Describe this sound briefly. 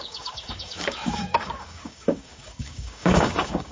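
Wooden plank shed door with a metal bolt latch being unbolted and pushed open.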